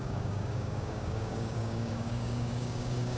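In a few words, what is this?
car engine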